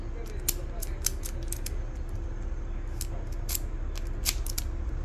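Key being turned in a freshly reassembled Toyota Yaris ignition lock cylinder: about a dozen sharp, unevenly spaced metal clicks as the cylinder works through its positions, over a steady low hum.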